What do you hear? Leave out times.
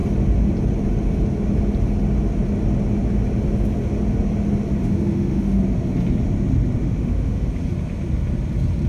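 Car cabin noise while driving.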